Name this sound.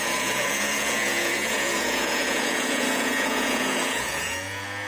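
table saw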